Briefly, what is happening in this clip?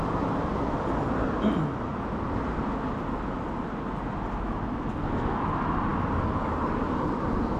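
City road traffic and the rushing noise of riding, heard from a moving bicycle.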